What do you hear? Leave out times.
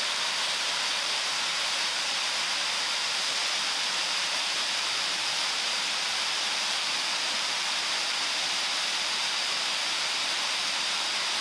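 Waterfall cascading over rock ledges into a pool: a loud, steady rush of falling water.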